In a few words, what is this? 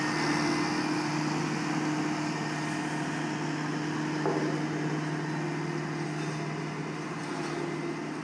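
road roller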